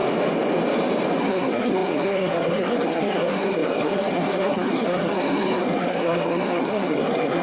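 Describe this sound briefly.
Steady cabin noise of a Boeing 737 at cruise altitude: an even, unbroken rush of jet engines and airflow, with a faint steady whine above it.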